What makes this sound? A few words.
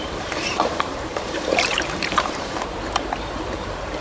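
shells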